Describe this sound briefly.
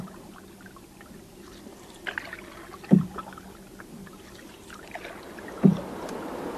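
Canoe paddling.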